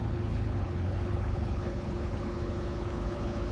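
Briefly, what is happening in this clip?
A slow convoy of vehicles driving past.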